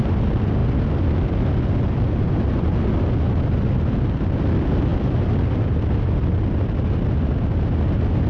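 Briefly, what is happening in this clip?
Steady drone of a Rans Coyote ultralight's engine in cruising flight, mixed with rushing wind over a microphone mounted under the fuselage.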